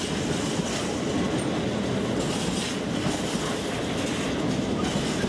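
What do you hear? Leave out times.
Freight train of empty container flat wagons rolling past close by: a steady, loud rumble and clatter of wheels on the rails.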